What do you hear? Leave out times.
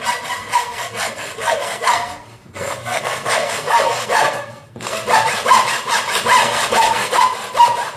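Hand sawing with a hacksaw: rhythmic back-and-forth strokes.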